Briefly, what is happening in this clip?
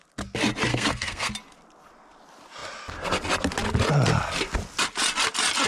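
Bow saw cutting through a felled tree trunk with rapid back-and-forth strokes, in three spells with short pauses between.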